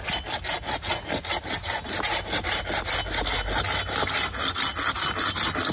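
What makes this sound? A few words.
hand saw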